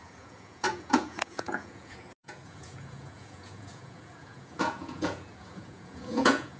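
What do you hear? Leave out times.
Kitchen utensils and cookware clattering: three short bursts of sharp clinks and knocks over a low steady background.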